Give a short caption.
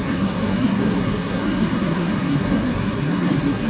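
Water poured from a cup into a stainless-steel electric pressure cooker pot of rice and vegetables.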